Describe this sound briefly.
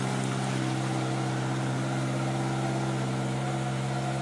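1969 MG Midget's 1275 cc A-series four-cylinder engine idling steadily, running again after a year laid up, on a new fuel pump, fresh fuel, cleaned carbs and new plugs.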